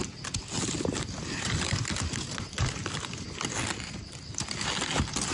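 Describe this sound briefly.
Dry leaf litter rustling and crackling as gloved hands dig and pull wild mushrooms from the forest floor.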